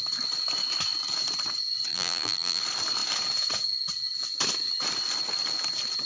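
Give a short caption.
A steady, high-pitched insect drone over frequent crackling rustles of dry leaf litter, with a few short high chirps.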